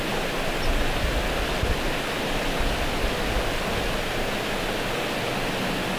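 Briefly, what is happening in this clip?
Steady outdoor background noise.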